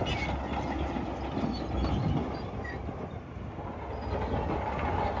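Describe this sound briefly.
Shantui crawler bulldozer working stone.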